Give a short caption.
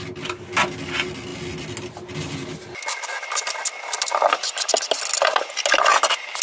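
Steel trowel scraping and spreading thinset mortar on a shower wall: many quick, irregular scratching and rasping strokes that come in clusters.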